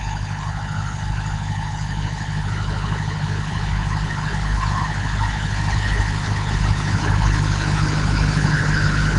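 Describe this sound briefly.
SAME orchard tractor's diesel engine running steadily while its rear rotary tiller works the soil, growing louder as it comes closer.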